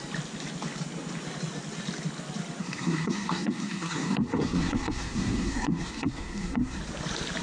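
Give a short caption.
Kayak paddling: paddle strokes splashing in the water.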